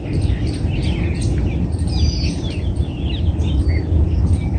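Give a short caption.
Many birds chirping and calling in a busy overlapping chorus, over a steady low rumble.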